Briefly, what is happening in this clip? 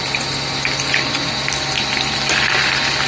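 Vegetable lumpia shallow-frying in hot oil in a pan: a steady low sizzle with scattered small crackles and pops, over a steady electrical hum from the hotplate.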